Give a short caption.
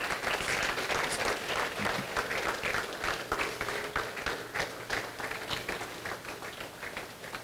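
An audience applauding.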